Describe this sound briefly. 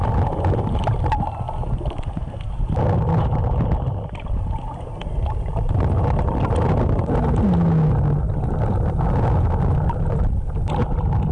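Underwater sound picked up by a camera in its waterproof housing: a loud, muffled rumbling of water moving around the camera, with scattered clicks and gurgles.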